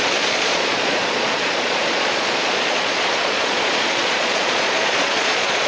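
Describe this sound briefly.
Heavy typhoon swell breaking and washing toward the shore.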